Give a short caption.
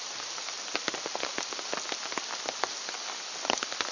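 Steady rain falling through forest: an even hiss with a dense patter of drops ticking close by.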